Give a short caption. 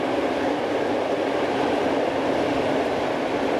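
Freight train of white powder tank wagons behind an electric locomotive rolling past, with a steady rumble and clatter of wheels on rail.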